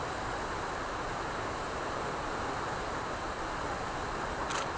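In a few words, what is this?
ambient noise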